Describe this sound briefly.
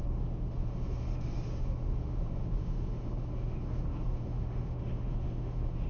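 A steady low hum with background noise at an even level, with faint, indistinct voices.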